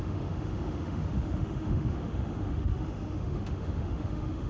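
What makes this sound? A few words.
dump truck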